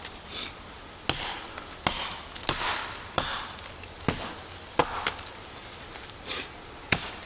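Small Fiskars hatchet chopping into a fallen tree branch: about eight sharp chops, roughly one a second, with a longer pause before the last.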